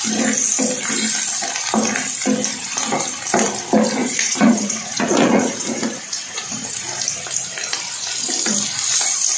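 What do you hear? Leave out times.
Chopped garlic, dried shrimp and mushrooms sizzling in hot chicken fat in a non-stick pan, with a wooden spatula scraping and knocking against the pan in irregular strokes as the food is stirred.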